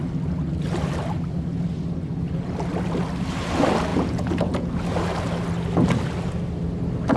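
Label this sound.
waves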